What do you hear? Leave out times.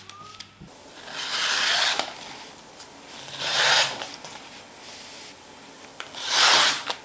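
Rotary cutter rolling through layered fabric along an acrylic ruler on a cutting mat.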